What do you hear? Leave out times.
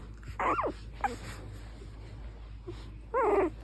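Two-week-old doodle puppies whimpering and squeaking: about six short, high calls, several sliding down in pitch.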